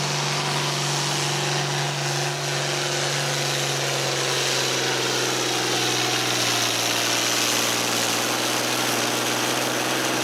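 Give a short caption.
International Harvester turbocharged diesel farm tractor pulling a weight-transfer sled under full load, its engine note slowly sinking as the load builds.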